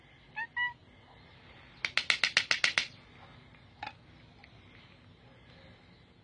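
A cat giving two short, high meows, then a quick loud rattle of about ten clicks within a second, followed by one more brief meow.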